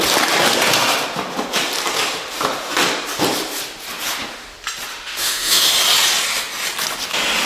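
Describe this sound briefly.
Cardboard flat-pack boxes being handled and torn open: rustling and ripping of cardboard, with scrapes and knocks as the boxes and a cabinet panel are moved about on a tiled floor.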